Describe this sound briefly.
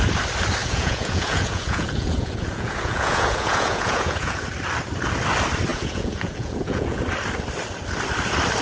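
Wind rushing over the microphone of a camera carried by a skier going downhill, mixed with the hiss of skis sliding on snow.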